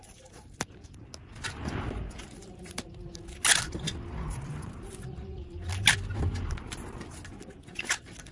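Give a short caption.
Nuetech TUbliss adhesive rim tape being pulled off its roll and pressed by hand onto a spoked motorcycle wheel rim: quiet rubbing and crackling of the tape, with a few sharp clicks.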